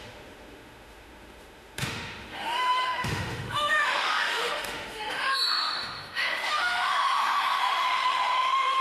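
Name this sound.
volleyball game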